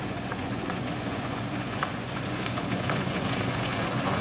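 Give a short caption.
A vehicle's engine idling steadily.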